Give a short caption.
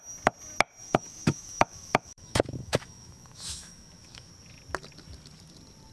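Wooden pestle pounding sliced lemongrass and herbs in a wooden mortar.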